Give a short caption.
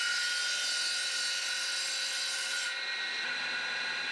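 Table saw running with a steady whine.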